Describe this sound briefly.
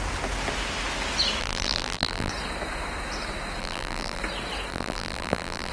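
Steady rain falling on garden foliage and ground.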